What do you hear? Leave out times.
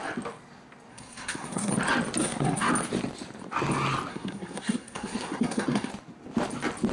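A greyhound and a poodle play-fighting, with dog vocal noises and scuffling that come in three louder bouts.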